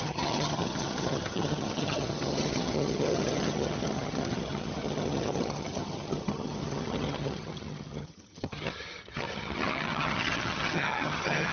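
Plastic toboggans loaded with gear scraping and sliding over icy, crusted snow as they are hauled downhill, with many small irregular scrapes. The sound drops out briefly about two-thirds of the way through.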